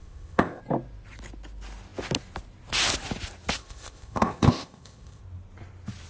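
Handling noise on a phone's microphone: a string of sharp knocks and bumps with a brief rustle a little before the middle, the loudest knocks about four seconds in, as the phone is grabbed and moved about.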